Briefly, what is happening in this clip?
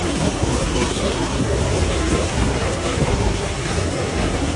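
Shallow stream running over rocks, a steady trickling and rushing of water.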